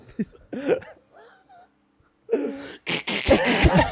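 Brief mutterings, then from a little past halfway a loud, noisy vocal outburst from the hosts lasting about two seconds.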